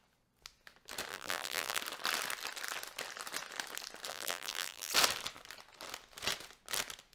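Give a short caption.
A Ruffles potato chip bag crinkling and rustling as a hand rummages inside it for chips.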